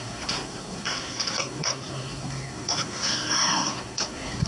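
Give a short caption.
Metal spoon scooping solid coconut oil and clinking against a ceramic ramekin and the jar: a handful of sharp ticks.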